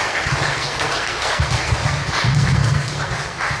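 Congregation applauding, a dense patter of many hands clapping that dies away near the end.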